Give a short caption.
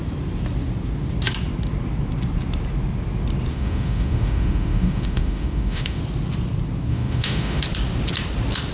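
Sharp clicks of hard plastic parts on a 3D-printed repeating crossbow being handled and fitted together by hand.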